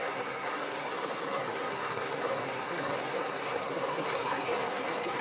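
Bridgeport milling machine with a 3/4-inch end mill taking a light finishing pass along a metal block: a loud, steady cutting noise with a steady hum in it.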